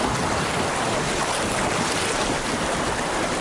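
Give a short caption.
Loud, steady rush of whitewater from the river rapid around the canoe.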